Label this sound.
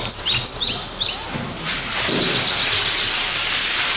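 pouring water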